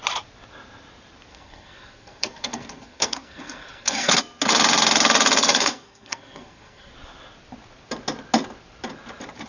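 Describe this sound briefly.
Light clicks and clanks of a drill bit and metal parts being handled.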